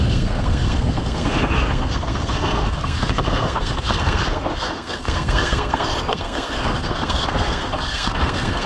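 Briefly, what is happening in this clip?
Downhill mountain bike being ridden hard on a rough trail: steady wind and tyre rumble with constant rattling and knocks, and a few brief high squeals from the disc brakes.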